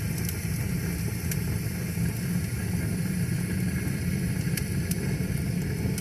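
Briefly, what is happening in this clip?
Split-log wood fire burning in a metal fire bowl.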